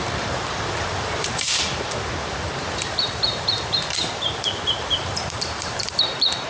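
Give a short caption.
Small birds chirping and trilling in quick repeated runs of high notes, over the steady hiss of a burning campfire and a bubbling stream.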